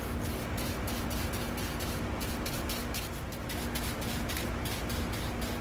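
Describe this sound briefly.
Paintbrush laying flat black paint onto an MDF cube: a long run of soft, quick, scratchy brush strokes over a steady faint hum.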